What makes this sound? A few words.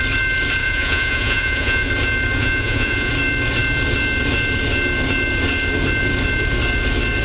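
warning bell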